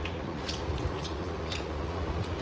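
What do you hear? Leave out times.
Close-up eating sounds: a person chewing soft rice and mashed pumpkin eaten by hand, with wet mouth clicks and fingers mixing the food on a metal plate. There are two soft low knocks.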